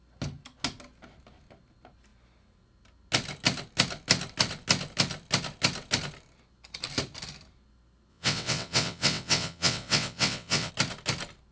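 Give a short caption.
Remington Noiseless Model 7 portable typewriter being typed on in capitals.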